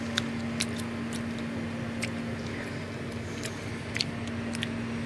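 Scattered, irregular small clicks and ticks of hands working apart a ripe jackfruit and picking out its seeds, over a steady low hum.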